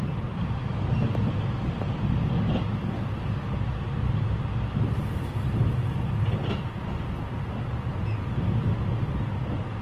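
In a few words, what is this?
train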